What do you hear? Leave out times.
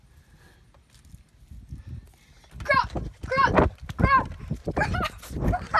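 Bumps and knocks of a handheld phone being jostled as its holder runs about on grass, with short bursts of kids' voices shouting now and then.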